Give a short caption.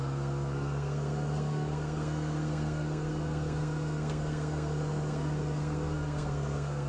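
Steyr-Puch Pinzgauer engine and drivetrain heard from inside the cab while driving off-road.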